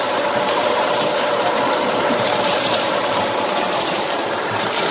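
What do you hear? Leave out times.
Homemade water wheel running: water from a feed pipe rushing steadily onto the wheel while its belt-and-chain-driven generator turns.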